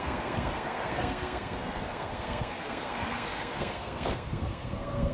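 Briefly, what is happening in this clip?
Indian Railways express of LHB coaches passing at speed, its wheels clattering over the rail joints with a steady rush of rain and wind noise.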